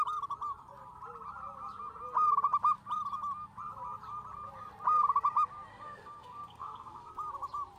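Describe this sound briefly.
Zebra dove (perkutut) cooing.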